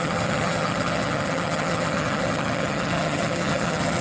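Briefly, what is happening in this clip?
Antique farm tractor engine idling steadily under a hitched stone-boat sled.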